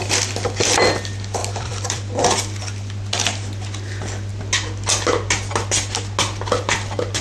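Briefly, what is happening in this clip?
Cutlery rattling as a knife is taken from a kitchen drawer.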